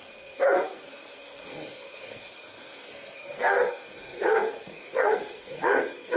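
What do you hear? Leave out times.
Bernese Mountain Dog barking at a vacuum cleaner it dislikes.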